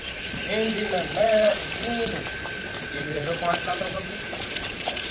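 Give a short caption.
Men's voices calling out a few times, indistinct, over a steady crackling hiss and a faint steady high whine.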